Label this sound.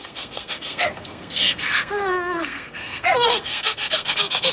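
footsteps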